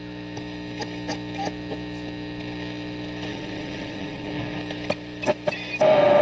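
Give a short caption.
Shortwave static and hiss from a 1950 Philips BX200U valve radio as it is tuned between stations, over a steady hum, with scattered crackles.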